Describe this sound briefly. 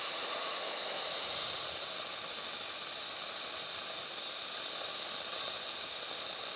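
Dry ice blasting machine running at maximum power through its concentrated nozzle: a steady, loud hiss of compressed air and dry ice pellets blasting a rusty steel flywheel, knocking off its flaking surface rust.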